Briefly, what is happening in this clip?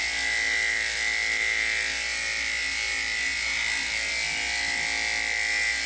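Electric dog grooming clippers running steadily: a continuous buzz with a high whine.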